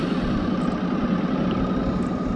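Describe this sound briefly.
A boat motor running steadily with an even hum and a steady high tone over it.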